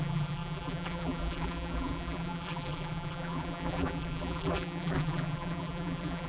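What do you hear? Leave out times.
An engine running steadily, a low even hum.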